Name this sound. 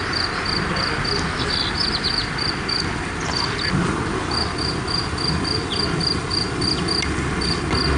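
cricket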